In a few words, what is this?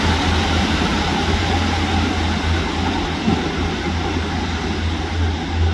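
diesel train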